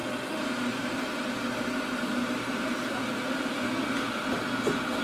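Steady hum of an electric fan motor with an even rush of air, unchanging throughout.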